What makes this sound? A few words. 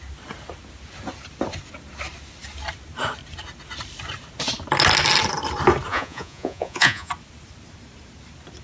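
plastic toy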